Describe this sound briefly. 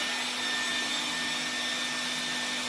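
CNC wood router running with a steady hum and whine from its spindle.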